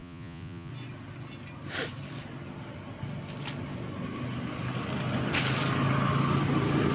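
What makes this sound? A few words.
engine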